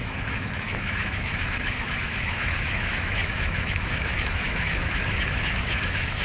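Wind rumbling on the microphone, with a steady whirring hiss from a spinning reel being cranked to retrieve a hooked fish; the hiss grows stronger about half a second in.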